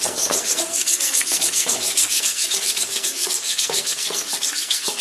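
Sandpaper rubbed by hand along the rough edge of a 3D-printed plastic wheel arch: rapid, scratchy back-and-forth strokes.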